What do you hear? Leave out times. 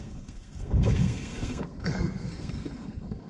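Water slapping against the hull of a small fibreglass fishing boat, with wind buffeting the microphone, an irregular low rumble.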